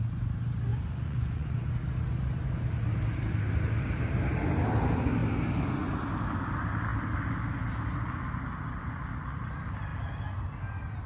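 Insects chirping in a steady rhythm of short, high chirps over a low, steady rumble. A rustling hiss swells in the middle and fades.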